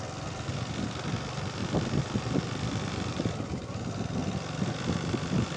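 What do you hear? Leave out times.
Vehicle engine running steadily at low speed, a constant low hum, with uneven rumbling noise over it.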